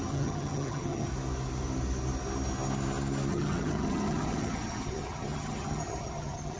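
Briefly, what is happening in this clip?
Twin Otter's two Pratt & Whitney PT6A-27 turboprop engines and propellers heard from inside the cockpit, running steadily at low power while the aircraft moves on the water.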